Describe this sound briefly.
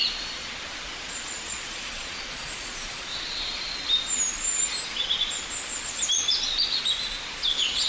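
Many birds chirping and calling in short, high-pitched phrases, one after another, over a faint steady outdoor hiss.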